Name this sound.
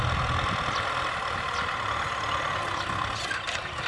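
tractor engine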